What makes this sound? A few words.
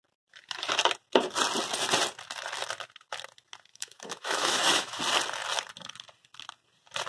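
plastic bag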